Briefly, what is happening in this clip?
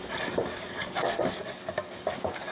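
Hands greasing a metal loaf pan with olive oil: irregular light scrapes, rubs and small clinks and taps as the pan is handled on the counter.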